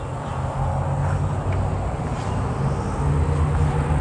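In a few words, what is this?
transformer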